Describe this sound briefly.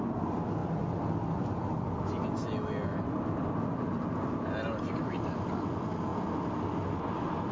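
Steady road and engine noise inside a car cruising at highway speed, a loud low rumble and hiss from the tyres and engine.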